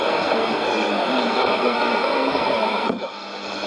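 Sony ICF-2001D shortwave receiver with a weak broadcast voice half-buried in static hiss on 12005 kHz. About three seconds in there is a sharp click and the hiss drops as the set is switched to 11660 kHz.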